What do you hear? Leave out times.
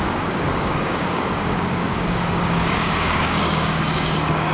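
Aircraft towing tractor's engine running steadily as it pulls an airliner along the taxiway.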